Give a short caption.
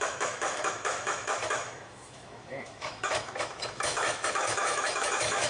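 Ratcheting wrench clicking rapidly in two bursts as bolts at the driveshaft joint are turned.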